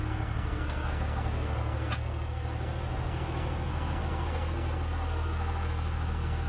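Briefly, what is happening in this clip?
Diesel tractor engine idling with an even pulsing.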